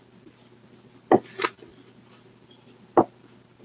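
A few sharp taps of a dry-erase marker against a whiteboard: one about a second in, a lighter one right after it, and another near the three-second mark.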